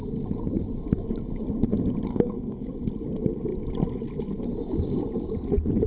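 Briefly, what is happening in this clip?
Muffled underwater sound from a camera submerged in water: a steady low rumble of water moving around the camera, with nothing sharp or pitched standing out.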